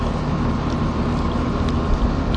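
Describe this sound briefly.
Fillet knife slicing a mullet open along the backbone, with scattered small crunching clicks, over a steady low mechanical hum.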